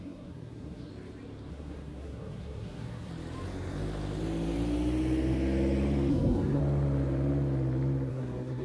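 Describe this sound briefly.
A motor vehicle engine running, its pitch falling and rising as it changes speed.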